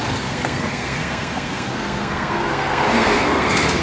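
Diesel engine of a 2015 VW Crafter van idling with a steady low hum, with some street traffic noise that swells slightly about three seconds in.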